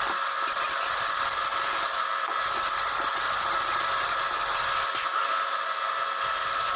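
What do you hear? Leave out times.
A cloth rubbing dark stain into a wooden gunstock, a scratchy hiss with small clicks, over a steady electric whir with several fixed tones.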